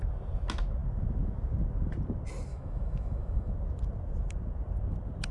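Steady low outdoor rumble with a few sharp clicks and knocks as a rifle is handled on a shooting bench, the clearest about half a second in and another near the end.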